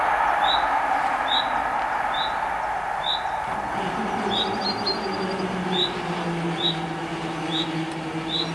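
Level-crossing warning bells ringing a single repeated ding a little faster than once a second, over the fading rumble of a departing train. About three and a half seconds in, a steady low electric hum starts as the barrier motors raise the booms. Brief bird chirps twice.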